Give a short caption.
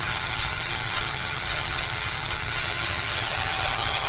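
Steady low hum and hiss with a faint constant high whine, the noise floor of an old silent 16mm film's transfer to tape.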